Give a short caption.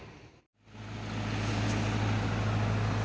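Heavy diesel truck engine running at a steady idle, a deep even hum.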